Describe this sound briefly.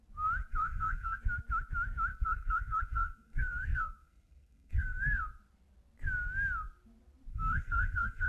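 Loud, repeated warbling whistles at one steady pitch.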